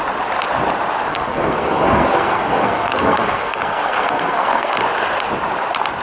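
Sea water washing and splashing against shoreline rocks, with gusts of wind buffeting the microphone. A dozen or so sharp ticks are scattered through it.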